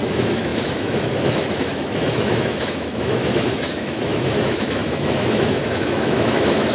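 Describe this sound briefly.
Freight train of covered hoppers, boxcars and tank cars rolling past: a steady, loud rolling noise of steel wheels on the rails, with no let-up.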